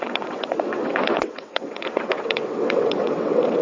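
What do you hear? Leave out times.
Steady engine and road drone heard inside a long-distance coach bus on the move.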